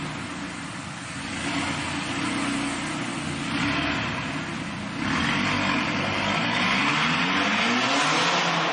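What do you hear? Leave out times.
VW Golf Mk6 GTI's turbocharged 2.0-litre four-cylinder accelerating away through the gears.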